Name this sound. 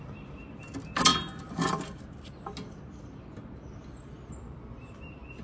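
grill hinge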